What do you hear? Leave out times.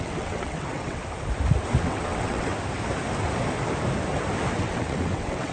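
Waves and wind at the seashore, with wind buffeting the microphone.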